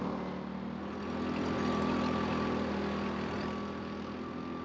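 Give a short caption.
Rental go-kart running on the track, its engine note rising and falling, with several louder swells along the way.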